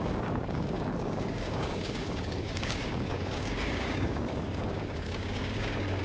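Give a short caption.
Off-road motorcycle engine running steadily while riding a rough dirt trail, with wind rushing over the microphone.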